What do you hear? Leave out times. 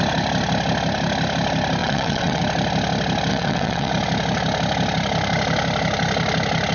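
An engine idling steadily, with the even low pulse of its firing.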